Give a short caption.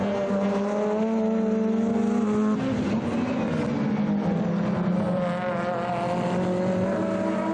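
Race cars' engines at full racing speed, the notes climbing and dropping as they rev through the gears and brake for corners, several engines overlapping at once.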